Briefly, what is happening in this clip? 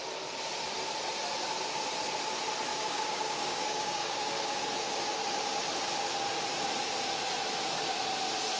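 E4 series double-decker Shinkansen pulling into the platform and slowing, a steady rushing rumble with a whine that slowly falls in pitch as the train decelerates.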